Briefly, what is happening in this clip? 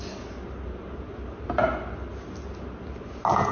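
A kitchen knife and garlic cloves being handled on a wooden cutting board: three separate knocks and clinks.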